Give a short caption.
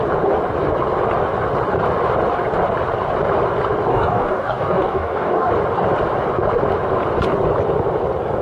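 Sea water rushing and churning around a sea kayak as it paddles through swell in a narrow rock channel.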